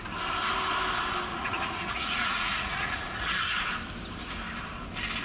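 A crowd of Eurasian griffon vultures making rasping, hissing calls, swelling loudest about two and three seconds in.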